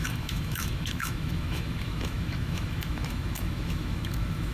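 Chips crunched and chewed close to the microphone, the crunches clustered in the first second or so and sparser after, over a steady low rumble.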